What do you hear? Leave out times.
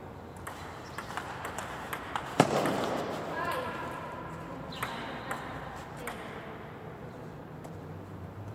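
Table tennis rally.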